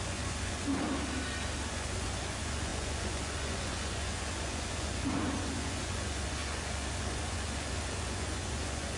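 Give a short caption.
Oxy-fuel cutting torches on a multi-head CNC cutting machine hissing steadily as they cut steel plate.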